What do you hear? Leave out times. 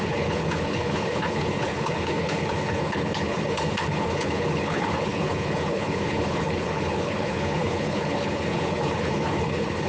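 Steady mechanical hum.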